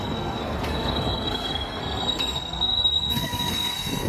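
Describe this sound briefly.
Union Pacific freight train rolling slowly past.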